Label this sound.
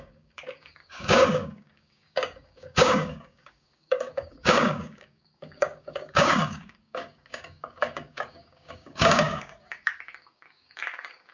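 impact wrench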